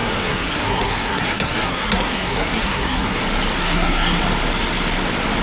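Steady low rumble and hiss of background room noise, with a few faint sharp clicks of a computer mouse and keyboard in the first half.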